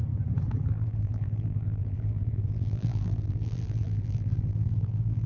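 Steady low vehicle rumble heard from inside a car's cabin, cutting off suddenly just before the end.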